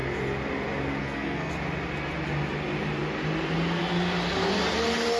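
Turbocharged pulling tractor engine running hard at the starting line, its revs building, with a thin turbo whine climbing steadily in pitch through the second half.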